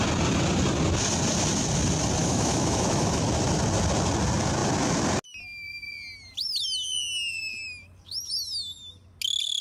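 A loud, steady rushing noise that cuts off abruptly about five seconds in, then dolphin whistles: several high squealing glides that rise and fall, ending on a short steady whistle, over a faint low hum.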